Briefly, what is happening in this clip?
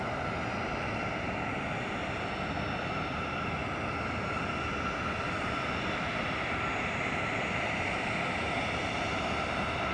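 Sikorsky S-92A helicopter's turbines running on the ground during startup: a steady high whine over a rushing hiss.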